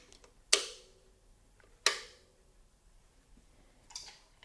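Switches clicking on the control box of a Vevor rotary welding positioner as its direction and power switches are set: three sharp clicks, at the start, under a second in and about two seconds in, each with a brief metallic ring, and fainter small clicks near the end.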